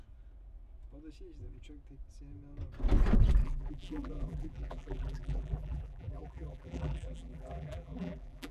exiting the Teleferik on the other side of Macka Park
22 February 2010